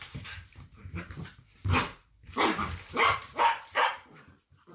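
Two cocker spaniels play-fighting: low growls, then a quick run of loud, sharp barks about halfway through.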